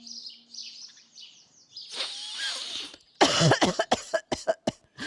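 An elderly woman coughing hard in a rapid series of hacking coughs, which begins about halfway through after a breathy rasp; faint bird chirps come before it.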